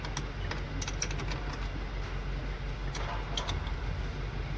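Light metallic clicks and clinks from a car battery cable terminal and hand tools being handled, over a steady low hum.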